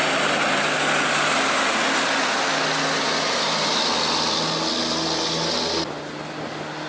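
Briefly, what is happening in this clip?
Diesel engines of heavy-haulage trucks running as they pull oversize loads past, with tyre and traffic noise; a steady engine drone holds for most of the stretch.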